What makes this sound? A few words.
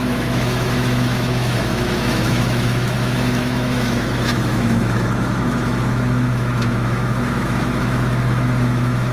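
lawn mower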